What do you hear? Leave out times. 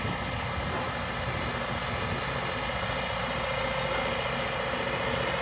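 Single-drum road roller's diesel engine running steadily as the roller drives slowly over gravel, growing a little louder as it comes closer.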